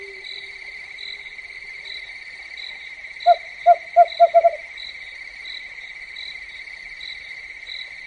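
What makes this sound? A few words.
owl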